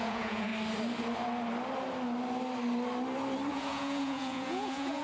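Rally car engine pulling hard at a nearly steady high pitch that rises slightly, with tyre squeal over it as the car drives a snowy forest stage.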